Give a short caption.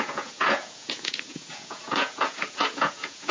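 Irregular clicks and knocks of hard plastic being handled, as the Beyblade stadium and toy parts are set in place.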